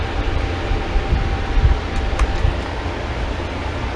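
Steady hiss with a low rumble, like a fan or air conditioner running, with a faint steady tone and a couple of faint clicks from the wrapper and paper checklist being handled.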